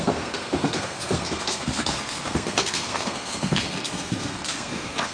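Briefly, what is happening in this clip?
Hoofbeats of a ridden pinto mare moving at a working gait over the soft dirt footing of an indoor arena.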